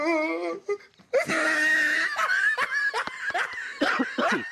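A man's voice holds a sung note with a wavering pitch for about a second. After a short break, laughter follows in choppy, breathy bursts.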